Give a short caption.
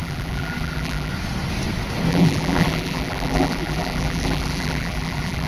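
Steady running rumble of an electric commuter train, heard inside the passenger car.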